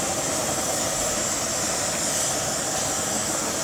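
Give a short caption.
Marinated steaks sizzling on a ridged cast-iron grill pan over a gas burner, a steady loud hiss with the burner's rushing roar underneath.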